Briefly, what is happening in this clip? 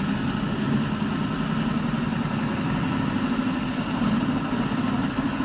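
Power drill running steadily as it bores a hole through a fiberglass sailboat hull.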